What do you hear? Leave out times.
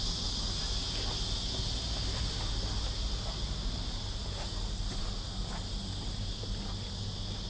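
Cicadas buzzing in a steady, unbroken chorus, with soft footsteps on the paving underneath.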